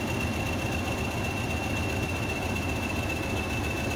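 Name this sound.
diesel train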